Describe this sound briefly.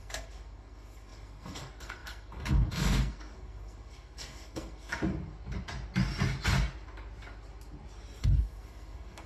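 Knocks and thuds of a kitchen wall cabinet being handled.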